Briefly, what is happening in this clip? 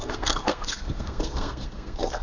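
Close-miked wet eating sounds: sucking, slurping and chewing at the marrow of a braised marrow bone held to the mouth, a dense run of smacking clicks that keeps going throughout.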